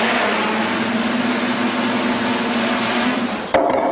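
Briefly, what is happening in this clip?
Quadrotor propellers and motors whirring steadily in flight.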